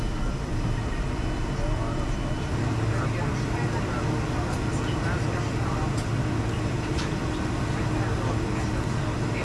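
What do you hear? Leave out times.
Cabin noise inside a Boeing 747-400 taxiing on the ground: a steady low rumble of the engines and airframe.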